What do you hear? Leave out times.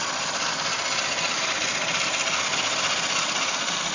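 Gmade GS02F Buffalo RC scale truck driving close by, a loud steady engine-like running sound.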